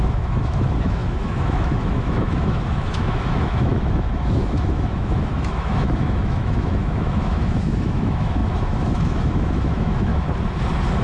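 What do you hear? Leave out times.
Wind buffeting the microphone of a camera on a bicycle ridden at racing speed: a steady, heavy low rumble of wind noise.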